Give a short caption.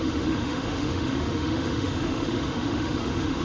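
An engine idling steadily nearby: an even, unchanging hum that runs without a break.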